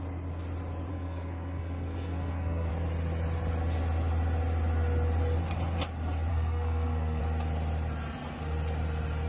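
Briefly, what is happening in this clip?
Tata Hitachi EX200 Super crawler excavator's diesel engine running steadily.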